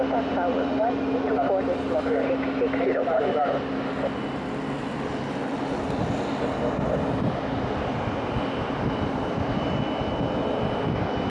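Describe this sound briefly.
Boeing 737-8 MAX airliner idling on the ground.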